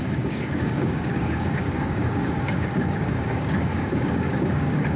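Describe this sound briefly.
Steady rain falling in a thunderstorm, with scattered sharper ticks of individual drops.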